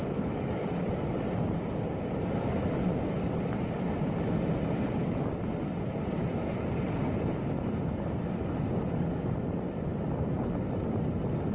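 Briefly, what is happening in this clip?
Locomotive-hauled passenger coaches running at speed, heard from an open window: a steady rumble of wheels on the rails mixed with wind rush.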